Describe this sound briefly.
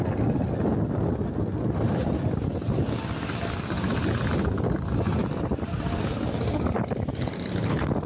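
Wind rushing and buffeting over the microphone on the open deck of a moving river launch, a dense, gusting noise with the boat's low rumble underneath.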